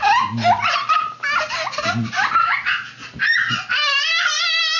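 A toddler laughing hard in short high bursts, ending in a long high, wavering squeal of laughter.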